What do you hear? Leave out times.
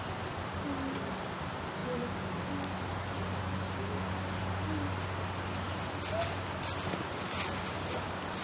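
Insects chirring in a steady high drone over a low steady hum.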